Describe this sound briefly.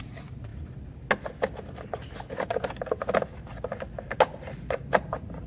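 Plastic cover of a 2014 Acura MDX's under-hood fuse box being handled and fitted back onto the box, with a series of irregular sharp plastic clicks and taps as it is positioned and pressed into place.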